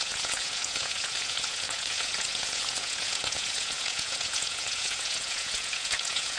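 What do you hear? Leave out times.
Masala, onion and potato cubes frying in oil in a kadhai, with a steady sizzle. Scattered clicks and scrapes come from a steel spatula stirring against the pan.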